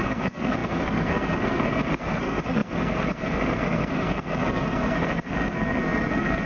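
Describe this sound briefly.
Helicopter in flight, heard from inside the cabin.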